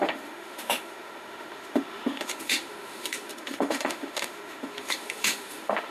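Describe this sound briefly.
Hand cutter squeezing through a Kevlar-reinforced Gates lawnmower V-belt: a run of separate clicks and snaps from the tool's jaws and the belt.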